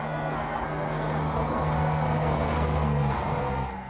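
Class 170 Turbostar diesel multiple unit passing close by, its diesel engines giving a steady low hum that builds to a peak about three seconds in, then fades quickly as the train goes by.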